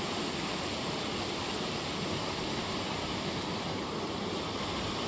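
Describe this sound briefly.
Water rushing and churning as it pours out of a concrete weir outlet, a steady noise.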